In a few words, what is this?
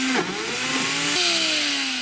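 blender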